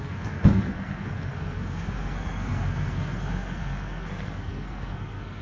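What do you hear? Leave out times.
Street ambience of road traffic: a steady low hum under a haze of road noise that swells a little and fades.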